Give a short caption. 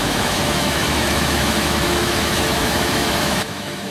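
Waterfall and whitewater rapids rushing.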